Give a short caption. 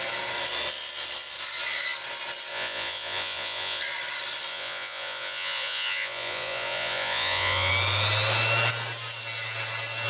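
Small 3-inch bench grinder running with a steady whine, over a rasping rub as screws held in locking pliers are ground clean against its spinning wheel.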